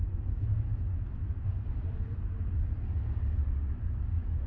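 Low, steady rumble of a passing BNSF freight train.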